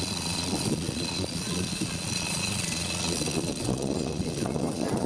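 Construction noise from tram track works: machinery running with a continuous rapid mechanical hammering, and a steady low hum that fades out about halfway through.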